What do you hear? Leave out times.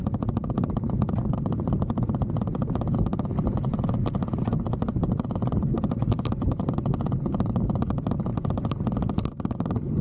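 Handlebar-mounted Insta360 X3 camera rattling rapidly in a loose mount as a mountain bike rolls over rough grassy ground, over a steady low rumble.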